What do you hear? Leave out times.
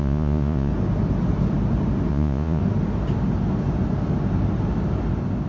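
Airliner cabin noise in flight: a steady rumble of airflow and the Airbus A330-300's Rolls-Royce Trent 700 engines.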